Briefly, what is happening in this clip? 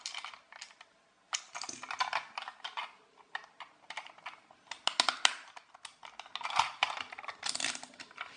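Small plastic clockwork toy car being handled and screwed back together.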